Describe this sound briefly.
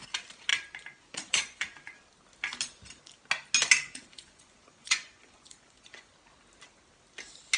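Eating sounds of people chewing and biting food taken by hand.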